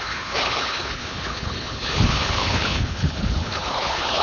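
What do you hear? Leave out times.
Wind buffeting the phone's microphone: a rushing hiss that swells and fades.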